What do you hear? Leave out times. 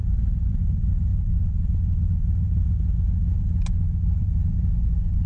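Turbocharged Mazda RX-7's engine idling steadily with a low rumble, heard from inside the cabin.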